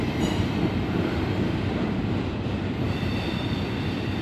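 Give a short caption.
Intermodal freight train's double-stack container well cars rolling past, a steady rumble of steel wheels on the rails.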